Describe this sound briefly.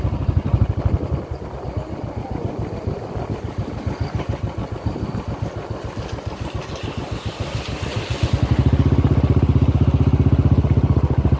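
Single-cylinder motorcycle engine running while riding, with an even pulsing beat.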